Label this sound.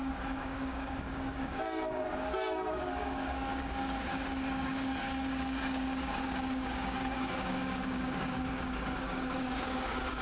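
freight train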